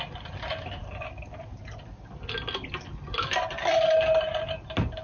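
Drinking from a stainless-steel insulated water bottle: liquid sloshing and gulping, loudest around four seconds in, followed by a single sharp knock near the end.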